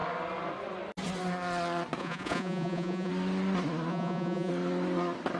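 Volkswagen Polo R5 rally car's turbocharged four-cylinder engine running at high revs, its note holding steady with brief dips at the gear changes. The sound breaks off abruptly about a second in and picks up again on another stretch of the car at full throttle.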